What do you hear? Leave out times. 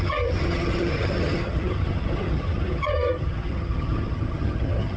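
KSRTC bus engine running while the bus drives, heard from inside the cabin.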